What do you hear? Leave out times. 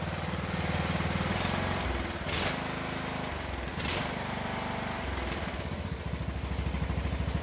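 Briggs and Stratton riding-mower engine cranking briefly and catching.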